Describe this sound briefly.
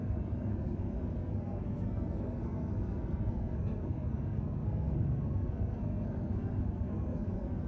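Komatsu PC200 excavator's diesel engine running steadily.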